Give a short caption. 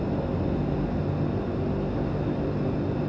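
Steady hum and rumble of a BTS Skytrain electric train standing at an elevated station platform.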